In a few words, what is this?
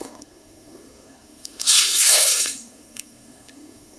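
water splash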